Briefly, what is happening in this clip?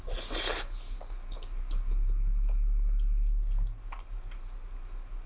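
Close-miked eating of wide noodles in a thick sauce.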